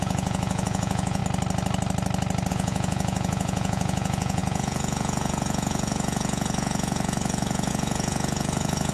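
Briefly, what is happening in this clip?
1939 Maytag Model 72 twin-cylinder two-stroke gas engine running steadily while powering a converted electric wringer washer.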